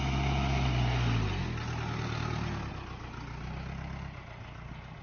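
Safari jeep's engine running, its pitch dropping slightly about one and a half seconds in as it settles, then growing gradually quieter.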